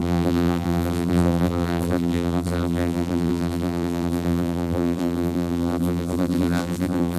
stansted express
train from stansted airport to london city.
recorded july 18, 2008.